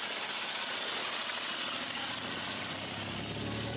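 Sidecar motorcycle engine running steadily as the outfit moves off and rides away.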